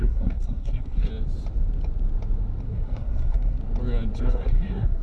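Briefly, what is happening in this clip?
Steady low rumble of a Ford F-350 pickup driving, engine and road noise heard from inside the cab.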